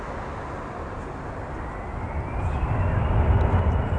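Bombardier CRJ-1000's twin rear-mounted General Electric CF34 turbofans spooling up for take-off. A whine rises in pitch about two seconds in and then holds, while a low rumble grows louder.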